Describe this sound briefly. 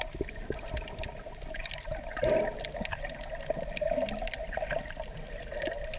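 Water heard from underwater in a shallow reef tide pool.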